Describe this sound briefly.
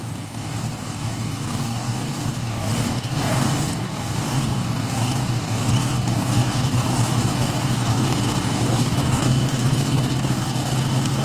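Heavy modified pulling tractor's engines at full throttle on a pull.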